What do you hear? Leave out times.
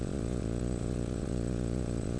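Steady electrical hum, low and buzzy with many overtones, holding at an even level, with a faint high steady whine above it.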